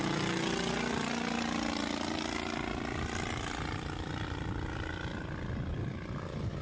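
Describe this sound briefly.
Legal Eagle ultralight's four-stroke Generac V-twin engine on a low pass: its note drops in pitch as the plane goes by and fades into the distance.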